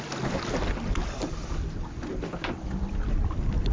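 Wind buffeting the microphone, swelling in the last second or so, over water sloshing beside a small boat, with a few sharp clicks.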